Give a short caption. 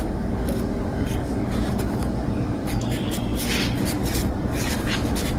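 Felt-tip marker writing and drawing on a small paper note: faint, short, irregular scratching strokes.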